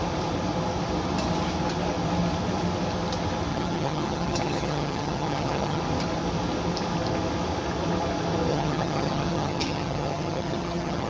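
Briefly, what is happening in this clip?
Mutton karahi simmering in a steel wok over a gas flame, its liquid bubbling steadily as the water cooks off. A few sharp clicks of the steel ladle against the wok.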